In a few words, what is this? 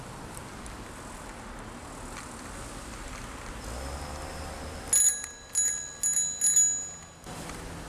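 bicycle bell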